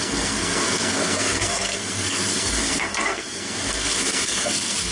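Zucchini sizzling in oil in a hot wok while a spatula stirs and scrapes through it. There is a sharp clatter about three seconds in.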